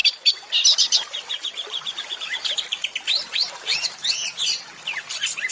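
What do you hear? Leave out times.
Small songbirds singing fast, high-pitched trills and chattering phrases.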